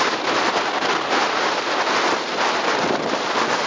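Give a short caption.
Strong gale-force wind buffeting the microphone in uneven gusts, over the rush of breaking surf.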